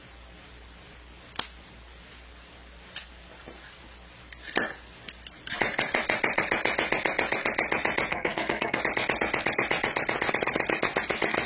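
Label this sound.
Stirling engine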